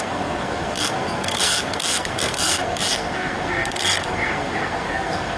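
J W Young centrepin reel's ratchet clicking in a string of short rasping bursts, stopping about four seconds in, as a carp pulls line off the reel in jerks: the start of a run.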